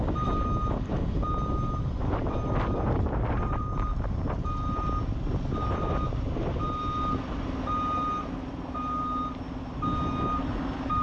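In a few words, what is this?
backup alarm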